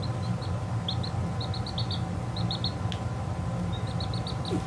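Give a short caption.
Baby chick peeping.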